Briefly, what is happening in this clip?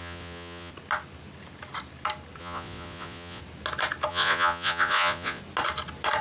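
Quick clusters of sharp clicks and scratches: a metal spatula and a plastic brush scraping and tapping against a plastic eyeshadow palette, breaking pressed powder out of its pans.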